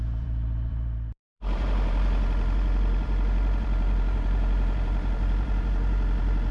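Peugeot 407's 2.0 HDi four-cylinder diesel engine running steadily at a fast idle, held at about 1500 rpm to bring it up to temperature so the thermostat opens and air bleeds from the cooling system. The sound breaks off completely for a moment about a second in, then comes back louder.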